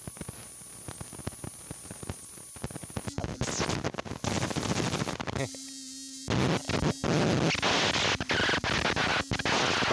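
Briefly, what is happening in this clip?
Night insects trilling, one high steady tone over a faint hiss.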